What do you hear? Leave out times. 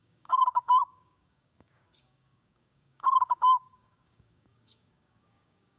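Zebra dove (perkutut) singing.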